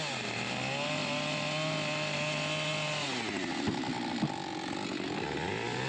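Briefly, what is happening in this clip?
Chainsaw running at high revs, its pitch dropping and holding lower as it bogs down cutting through the shed wall.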